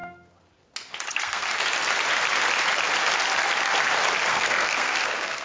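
An orchestra's final held chord dies away, and about a second later a large audience breaks into applause. The applause is cut off abruptly near the end.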